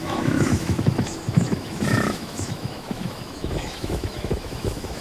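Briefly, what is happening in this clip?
Hoofbeats of a herd of large hoofed animals on the move, an irregular run of low knocks, with a few short animal calls.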